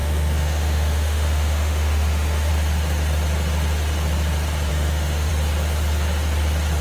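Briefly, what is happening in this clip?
Steady low diesel drone of a standing passenger train idling at the platform, with no change in pitch or loudness.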